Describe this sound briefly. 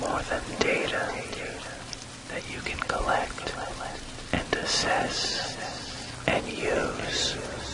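A soft whispered voice speaking in short phrases, over a quiet, steady rain-like hiss and a faint low hum.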